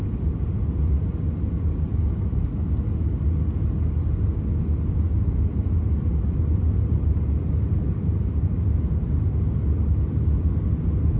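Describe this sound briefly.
Steady low rumble inside the cabin of an Airbus A319-131 airliner, even throughout with no sudden thumps or surges.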